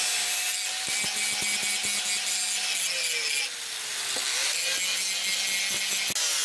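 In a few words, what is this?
power tools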